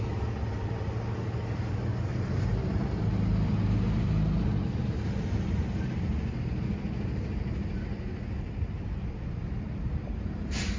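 Road traffic: a low, steady vehicle rumble that swells about three and a half seconds in, with a short, sharp hiss near the end.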